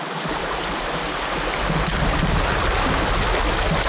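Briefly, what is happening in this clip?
Shallow river water rushing over rocks, with splashing footsteps of someone wading across.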